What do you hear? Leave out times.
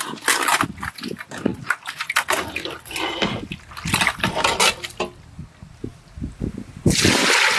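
Hands washing raw chicken liver in a metal pot of water: irregular splashing and sloshing.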